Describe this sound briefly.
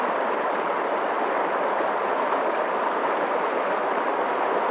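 Swiftly flowing water rushing steadily, with no breaks or changes.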